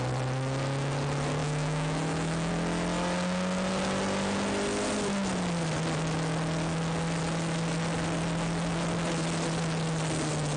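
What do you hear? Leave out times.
Single-seater race car engine heard through the onboard camera, accelerating hard.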